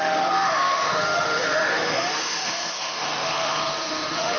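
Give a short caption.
Engines of 50cc two-stroke youth motocross bikes revving high as the riders pass.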